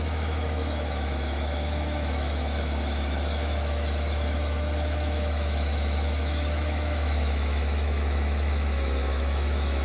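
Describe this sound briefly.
Hino 500 truck's diesel engine pulling at low revs up a steep hairpin climb, a steady low drone that grows a little louder as the truck comes close.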